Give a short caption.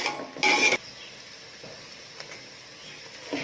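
Perforated metal spoon scraping and stirring masala-coated mutton in a metal pot.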